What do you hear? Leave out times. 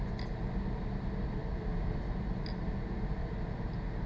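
Room ventilation system running: a steady, loud rushing hum with no change in level.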